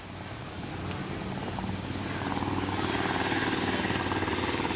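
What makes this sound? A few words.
vehicle engine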